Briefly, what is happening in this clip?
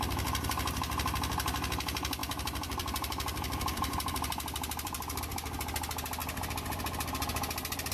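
Single-cylinder diesel engine of a công nông two-wheel tractor running hard with a fast, even knocking beat, labouring to pull its loaded cart out of the mud.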